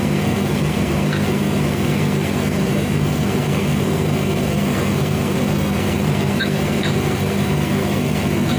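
Steady low mechanical hum from a fan or appliance, with a few faint light clinks from a glass bowl of water being handled as a pastry brush is dipped.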